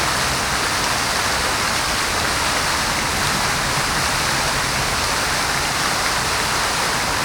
Saint-Germain-l'Auxerrois, Paris, France - Fontaine des Fleuves
Fontaine des Fleuves, place de la Concorde, 75001 Paris
Jacques Hittorff, 1840